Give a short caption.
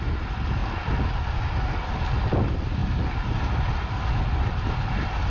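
Wind buffeting the microphone of a camera carried on a moving road bike, a steady rushing noise heaviest in the low end.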